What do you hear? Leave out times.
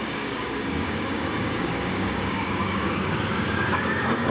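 Heavy diesel machinery running steadily as a Liebherr R980 SME excavator loads a CAT 773B quarry truck with limestone.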